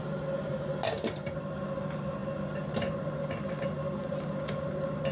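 Shrimp simmering in bubbling butter sauce in a pot, a spatula stirring with one sharp knock against the pot about a second in and a few lighter taps after. A steady hum runs underneath.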